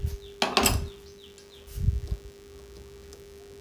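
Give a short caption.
Dull thumps and a brief scraping rustle of hands setting a screw into a plastic wall plug in a plaster wall.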